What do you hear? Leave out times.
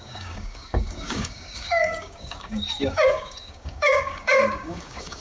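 Dogs vocalising at feeding time.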